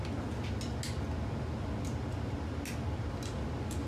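Torque wrench on the ARP head bolts of an LQ4 6.0 V8: about five sharp, separate clicks, irregularly spaced, as the bolts are taken up on the first 25 foot-pound pass. A steady low hum runs underneath.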